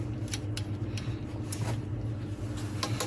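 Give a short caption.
Light metallic clicks and clinks, scattered and irregular, as an engine rocker arm is handled and seated on its rocker shaft under a dial indicator for a lift check, over a steady low hum.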